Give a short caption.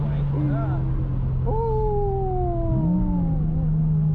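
Nissan 350Z's 3.5-litre V6, freshly tuned, heard from inside the cabin pulling through the gears of its manual gearbox.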